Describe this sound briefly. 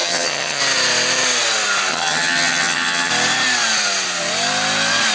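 Partner two-stroke chainsaw revved in repeated bursts while cutting branches, its pitch rising and falling several times.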